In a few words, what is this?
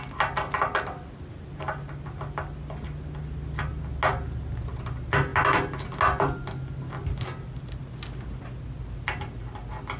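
power switch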